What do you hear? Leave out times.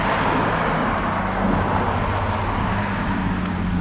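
Road traffic.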